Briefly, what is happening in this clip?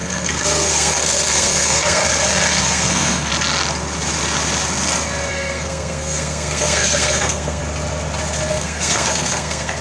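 Kubota KX71-3 mini excavator's diesel engine running steadily under load while its hydraulic flail mulcher head shreds brush and branches, with many sharp cracks and snaps of splintering wood.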